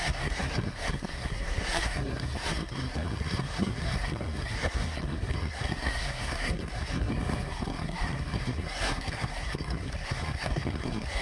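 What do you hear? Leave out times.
Kawasaki Ninja 400 motorcycle cruising at expressway speed, heard from low at the rear beside the tyre: loud, steady wind buffeting on the microphone over road and tyre rumble.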